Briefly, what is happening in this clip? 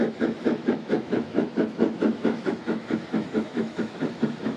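Great Eastern Railway Class Y14 0-6-0 steam locomotive working a train of vintage four- and six-wheeled wooden carriages. First come the rattle and clickety-clack of the carriages over the rail joints, with hissing steam.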